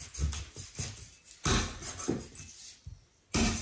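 Meat cleaver chopping raw chicken wings on a wooden end-grain chopping block: two heavy chops about two seconds apart, with softer knocks of the meat being handled in between.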